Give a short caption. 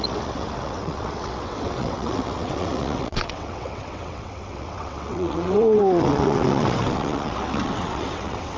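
Small sea waves washing and splashing against breakwater rocks, with wind on the microphone.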